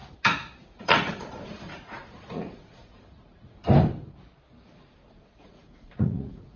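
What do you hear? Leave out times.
Hollow knocks and bumps of melamine-faced chipboard kitchen cabinet panels as the corner post is handled and pressed into place against the units: about six sharp knocks with lighter rattling between them.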